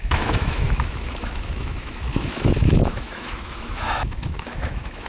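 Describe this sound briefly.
Wind buffeting the microphone as a mountain bike rolls fast down a sandy dirt trail, with the low rumble and rattle of the tyres and bike over the ground.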